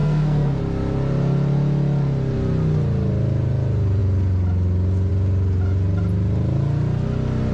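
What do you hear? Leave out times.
Side-by-side UTV engine running under way, its pitch rising and falling with the throttle.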